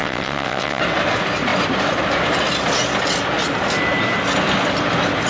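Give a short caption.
Caterpillar 312C excavator's diesel engine running steadily under digging load, with the hydraulics working and frequent clanks from the bucket and linkage.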